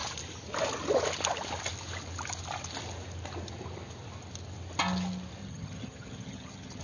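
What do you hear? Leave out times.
A wet cast net being handled, with small fish being picked out of it on mud: scattered soft pats, rustles and clicks, and a few sharper knocks.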